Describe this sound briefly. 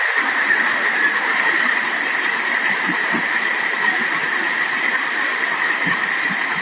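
Solar-powered paddlewheel aerator running, its paddles churning the water in a steady splashing rush with small irregular splashes.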